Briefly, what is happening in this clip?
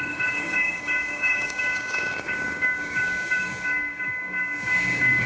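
Freight train cars rolling through a street grade crossing, wheels rumbling and knocking over the rail joints, while the crossing's warning bell rings as a steady high tone.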